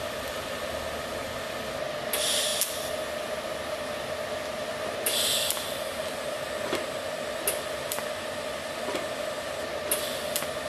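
TIG welding arc from an Everlast welder, laying filler rod onto steel: a steady hiss over a steady hum. Short, sharper hisses come about three times.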